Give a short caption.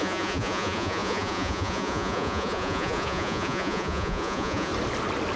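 Steady rush of a fast river pouring over rocks and through white-water riffles.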